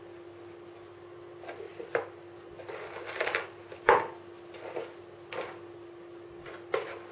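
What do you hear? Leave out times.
Egg carton knocked, tapped and nudged about on a hard floor by a cat pawing at treats hidden inside.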